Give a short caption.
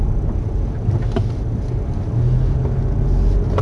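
Car driving along at a steady speed, heard from inside the cabin: a low, steady rumble of road and engine noise.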